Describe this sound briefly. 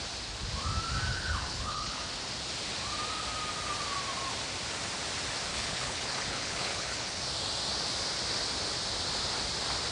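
Waterfall making a steady, even rush of falling water, with a few faint short calls heard over it.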